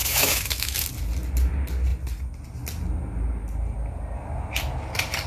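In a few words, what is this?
packaging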